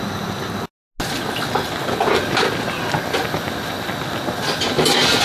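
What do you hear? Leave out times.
Pot of sinigang broth with milkfish and vegetables bubbling steadily on a gas hob.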